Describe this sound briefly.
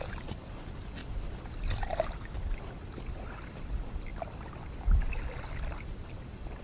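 Ocean surf.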